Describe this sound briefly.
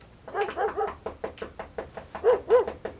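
A dog barking at night.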